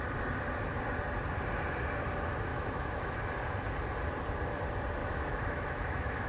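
Airbus A380's four jet engines at climb thrust during departure, heard from the ground as a steady jet noise with a few faint steady tones in it.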